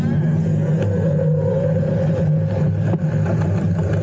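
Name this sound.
vehicle engine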